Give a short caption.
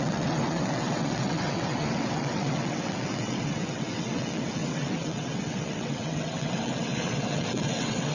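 Ocean surf breaking and washing against a concrete tetrapod breakwater: a steady rushing that swells and eases slowly as the waves come in.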